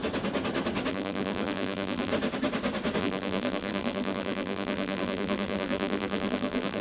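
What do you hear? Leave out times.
Narrow-gauge steam locomotive 99 4801-9 heard right at its smokebox front while running, its exhaust beats and running gear making a fast, even chatter with wind noise.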